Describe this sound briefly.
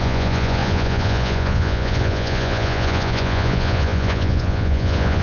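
Heavy rain pouring down, over the steady low rumble of a passing freight train of tank cars.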